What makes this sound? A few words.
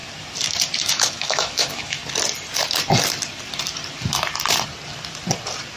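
plastic wrapper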